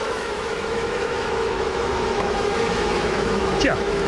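GP2 single-seater race car engine running at high revs, a steady pitched note with a quick falling sweep near the end, heard on the broadcast's trackside sound.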